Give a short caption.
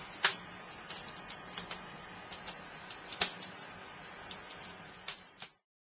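Irregular crackles and sharp pops from a burning wood fire in an open fireplace.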